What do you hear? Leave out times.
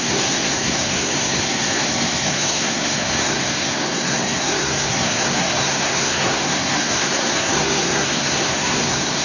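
Large sawmill band saw running and sawing through a wood slab pushed along its blade: a steady, unbroken machine noise with a strong high hiss.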